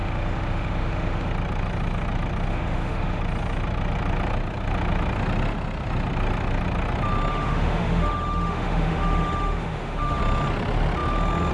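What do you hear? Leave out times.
Truck engine running steadily.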